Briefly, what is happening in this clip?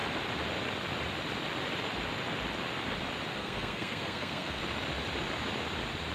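Handheld angle grinder with a diamond blade dry-cutting through a polished granite countertop: a loud, steady grinding of blade on stone.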